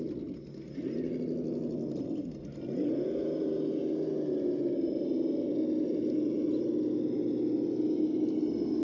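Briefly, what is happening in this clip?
Traxxas TRX-4 High Trail RC rock crawler's electric motor and gear drive whining as it crawls over rocks, the pitch rising and falling with the throttle.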